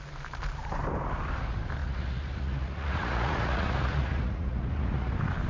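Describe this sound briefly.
Wind buffeting a GoPro action camera's microphone as a skier speeds up on a groomed piste, with skis hissing and scraping over the snow.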